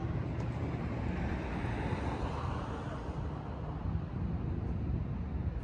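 Street traffic noise: a vehicle passing, its sound swelling about one and a half seconds in and fading away by about four, over a steady low rumble.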